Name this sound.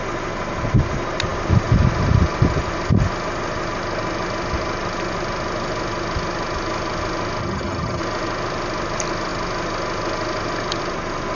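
rumble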